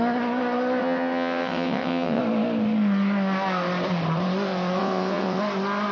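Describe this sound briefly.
Rally cars driven hard on a tarmac stage, their engines revving up and down as they change gear through the corners, heard over several separate shots that cut suddenly a few times. The first car is an E30 BMW M3 with its four-cylinder engine.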